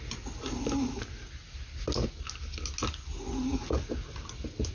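Metal screwdriver clicking and scraping against the diecast cab of a toy fire engine while levering out a stuck part. There are a few sharp clicks, the loudest about two seconds in and just before four seconds.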